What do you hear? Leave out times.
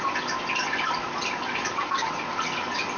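Aquarium water dripping and trickling in quick, irregular drops, over a faint steady tone.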